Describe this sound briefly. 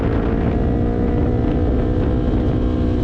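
Yamaha YZF-R3's parallel-twin engine running low and steady with a few short throttle blips.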